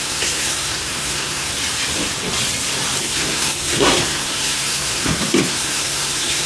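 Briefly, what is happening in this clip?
Stir-fry sizzling in a large wok over a high flame.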